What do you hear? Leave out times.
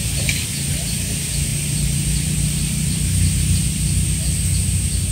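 Outdoor insect ambience: a steady, high-pitched insect drone with a faint, regular chirping beneath it, over a low rumble.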